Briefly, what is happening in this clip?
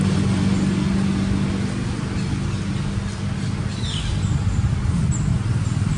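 Outdoor ambience.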